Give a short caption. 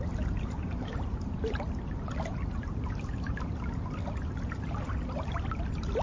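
Water trickling and burbling: a steady low rush dotted with many small bubbling plinks, with a couple of slightly louder plops.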